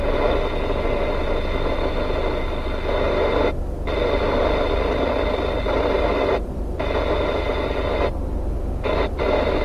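Steady low hum of a car idling, heard from inside the cabin, with a fainter hiss that cuts out briefly three or four times.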